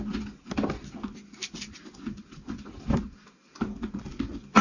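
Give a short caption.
Kitchen knife peeling raw potatoes.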